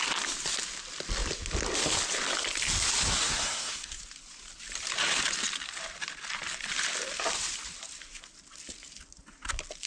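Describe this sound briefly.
Dry leaves and grass rustling and crunching in irregular bursts as gloved hands dig through the forest floor and pull up red Amanita mushrooms.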